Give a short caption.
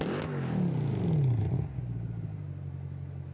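Mercedes-Benz E63 AMG V8 with an iPE aftermarket exhaust, revved in a string of short, loud blips, each rising and dropping back, some with a crackly rasp.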